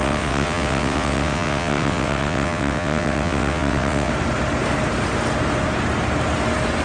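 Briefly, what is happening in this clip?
Steady low machinery hum with a faint high steady whine, the running noise of moored warships' onboard machinery.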